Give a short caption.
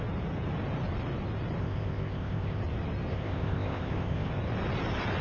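Steady, loud rumble of an aircraft in flight heard from on board: engine and wind noise that does not change.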